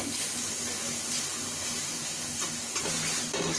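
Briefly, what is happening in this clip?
Boiled vegetables and masala sizzling in oil in a metal kadhai while a metal spoon mashes and stirs them.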